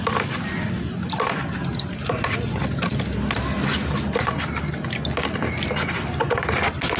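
A small fish net is worked through a bucket of water, giving scattered splashes and drips. A quick run of splashes comes near the end.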